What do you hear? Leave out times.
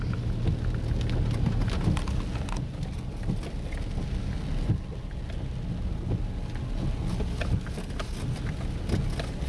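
Rain pattering on a car's roof and windscreen, heard from inside the cabin, over the steady low rumble of the car driving on a dirt track.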